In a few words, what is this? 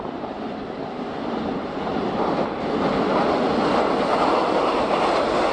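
train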